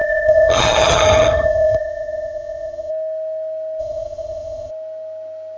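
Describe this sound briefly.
A single struck chime rings out with a few overtones and slowly fades away. Over it come two long breath sounds.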